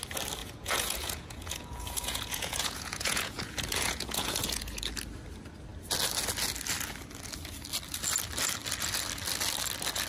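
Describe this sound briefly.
Clear plastic bag of new bolts crinkling as it is handled, with the metal bolts clinking inside.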